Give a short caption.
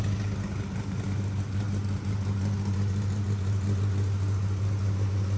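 Dodge Viper's 8.4-litre V10 idling steadily just after a cold start, a low, even drone from its side-exit exhausts.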